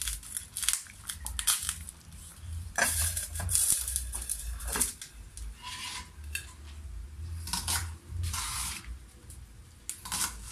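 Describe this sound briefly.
A kitchen knife chopping spring onion on a plastic cutting board.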